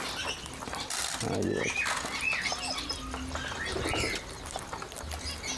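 A flock of Indian ringneck parakeets feeding, giving short wavering chirps, with wing flaps and a sharp rustle a little after one second.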